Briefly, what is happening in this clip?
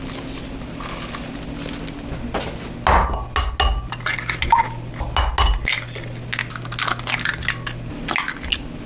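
Food-prep sounds in a kitchen.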